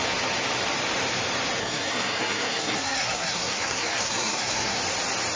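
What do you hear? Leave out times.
Steady jet engine and airflow noise heard inside the cockpit of a Su-30 fighter in flight: an even, unbroken hiss with no changes.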